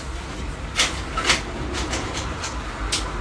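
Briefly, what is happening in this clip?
Black pen writing on a paper tracker sheet on a desk: faint scratching strokes with a few short taps and clicks, over a low steady room hum.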